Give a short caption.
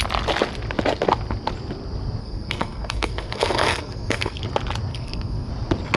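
Irregular clicks, taps and rattles of a clear plastic lure box being handled and opened close by, with a steady high insect buzz behind.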